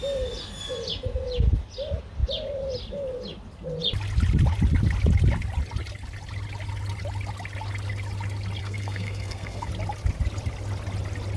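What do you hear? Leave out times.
A pigeon cooing in a repeated phrase.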